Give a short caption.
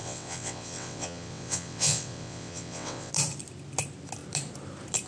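Small metal tool clicking and scraping against the aluminium circuit board of an LED bulb while prising off a failed LED chip.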